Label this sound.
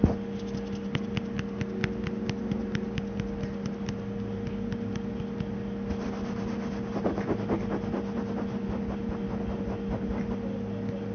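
kitten claws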